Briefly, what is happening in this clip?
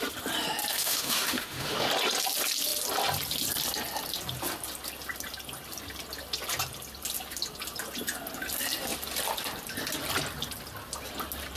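Wet paper pulp made from soaked cardboard and cement sacks, scooped by hand out of a concrete mixer drum and dropped into a briquette press mould.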